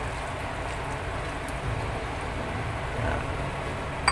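Pot of chicken simmering on the stove with a steady low rumble. A few sharp clinks come just before the end.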